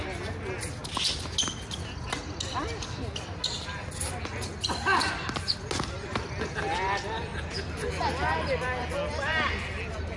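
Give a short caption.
Tennis balls struck by racquets and bouncing on a hard court during doubles play: a string of sharp pops.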